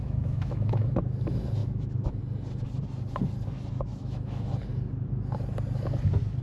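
Car engine idling, a steady low hum heard from inside the cabin, with scattered light clicks and taps over it.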